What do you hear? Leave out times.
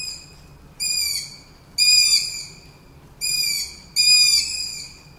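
Tawny owl calling.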